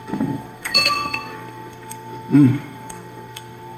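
A metal spoon clinks sharply against a ceramic soup bowl about a second in as chowder is scooped, the strike ringing briefly. A short, loud eating sound from the spoon at the mouth follows a little after the middle, over a faint steady hum.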